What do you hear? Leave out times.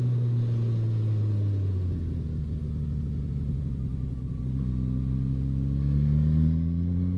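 Suzuki GSX-S1000F's 999 cc inline-four engine heard from the rider's seat.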